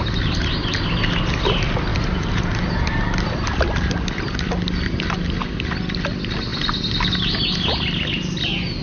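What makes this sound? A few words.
bird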